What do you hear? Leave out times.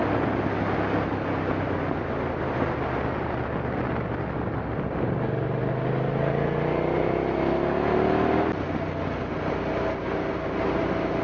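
Hyosung sport motorcycle engine running at low speed, its pitch rising and falling a few times as the rider opens and eases the throttle, with a steady rush of wind and road noise.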